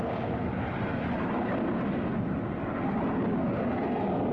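Single turbojet engine of an Aermacchi MB-339 jet trainer flying a low aerobatic tumbling manoeuvre: loud, steady jet noise.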